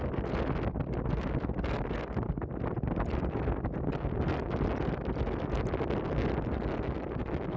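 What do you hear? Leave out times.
Wind buffeting the microphone in gusts.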